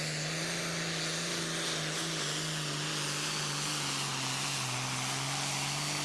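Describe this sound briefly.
Super Farm class pulling tractor's turbocharged diesel engine at full throttle under load, pulling the sled down the track, loud and steady with slight dips in pitch.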